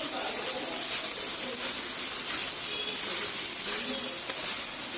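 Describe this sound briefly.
Cooked rice sizzling in hot oil with a mustard-seed, urad dal and peanut tempering in a kadhai as it is stirred with a spatula: a steady hiss, with a couple of spatula scrapes against the pan.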